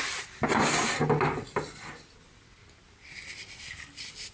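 Salt being rubbed between the fingers and sprinkled into a pot of broth, a soft, gritty, fluttering hiss in the second half, after a few louder brief handling sounds in the first two seconds.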